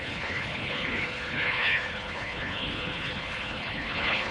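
Radio-controlled aerobatic helicopter flying overhead: a steady whine from its drive and rotor, with higher tones wavering up and down in pitch as it manoeuvres.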